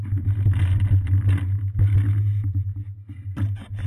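Loud, steady low rumble with wind noise from a seat-mounted GoPro camera on a moving bicycle: road and frame vibration carried through the mount, with a brief dip about three and a half seconds in.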